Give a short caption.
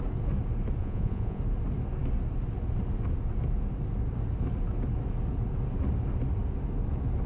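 Car driving at highway speed, a steady low rumble of tyres on the road and the engine running, unchanging throughout.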